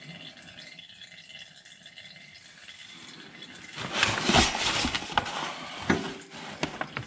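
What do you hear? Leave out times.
Irregular metallic clinks, knocks and scrapes of hand tools and pump parts being handled as a hydraulic drive pump is fitted by hand.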